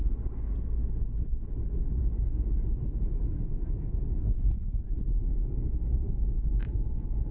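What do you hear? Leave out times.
Taxi driving along a road, heard from inside the cabin: a steady low rumble of engine and tyres on the road surface.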